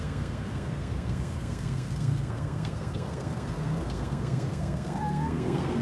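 Water from an overhead rain shower head pouring steadily, splashing onto a person standing under it and onto the stone floor.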